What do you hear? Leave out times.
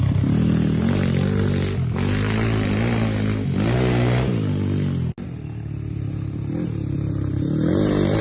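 Dirt bike engine revving, its pitch rising and falling again and again as the rider works the throttle.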